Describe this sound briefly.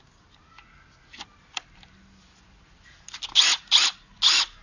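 Bosch GDR 18V-200 C cordless impact driver's brushless motor whining in about ten short no-load trigger pulls.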